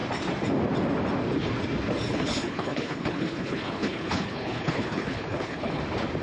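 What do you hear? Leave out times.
El Chepe passenger train's diesel locomotive pulling into a station.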